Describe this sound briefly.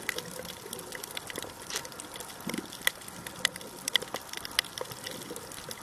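Underwater sound over a coral reef: a constant, irregular crackle of many sharp clicks, with a faint steady hum beneath.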